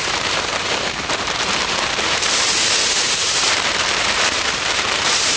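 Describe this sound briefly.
Harsh, crackling wind rush from the slipstream buffeting a microphone mounted on the wing of an Avid light aircraft in flight, swelling and dipping from moment to moment, with no steady engine note standing out.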